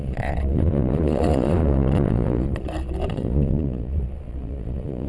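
Wind buffeting the camera microphone as the paraglider flies: a low, rumbling rush of air that swells about one and a half seconds in.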